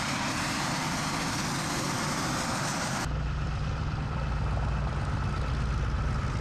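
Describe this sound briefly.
Eurofighter Typhoon jet engines running as it taxis, a steady loud jet roar with a strong high hiss.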